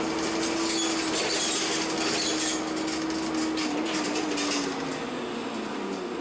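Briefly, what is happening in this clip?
Cabin sound of a 1999 Nova Bus LFS transit bus under way.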